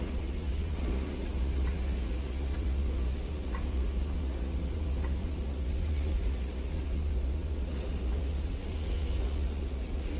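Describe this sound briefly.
Steady low rumble and machine hum from an EVERLIFT CQD15K electric reach truck working its mast and forks.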